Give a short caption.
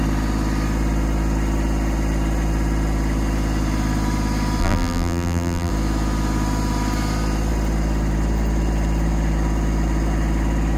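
Kubota B2601 compact tractor's three-cylinder diesel engine running steadily while the loader tries to drag a chained log on a slope.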